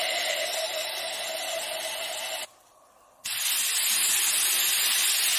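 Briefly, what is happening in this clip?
Red-hot metal ball hissing and sizzling steadily as it melts down into a block of ice, the meltwater flashing to steam where it touches the metal.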